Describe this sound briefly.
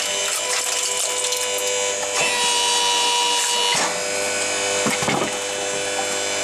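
Electric motor and hydraulic pump of a Balfor SBF 800 8-tonne vertical log splitter running steadily as the V-shaped wedge is forced down through a firewood log. Several sharp cracks of the wood giving way are heard at intervals.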